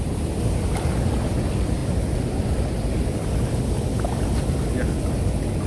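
Wind buffeting a phone's microphone: a steady low rumble, with a few faint ticks.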